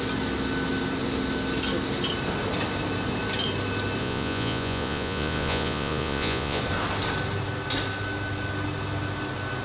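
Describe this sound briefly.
Steel-bar handling floor in a bearing factory.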